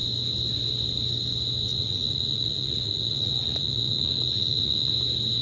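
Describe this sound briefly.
An insect trilling steadily at a high, unchanging pitch over a low steady hum.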